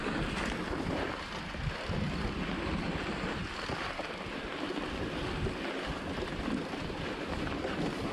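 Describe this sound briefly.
Wind noise on the microphone of a mountain bike riding a snowy trail, mixed with tyre noise on the snow and scattered light clicks and rattles from the bike.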